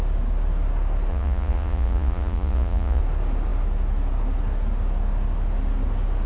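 Sakurajima ferry's engines running with a steady, deep low rumble, unchanging throughout.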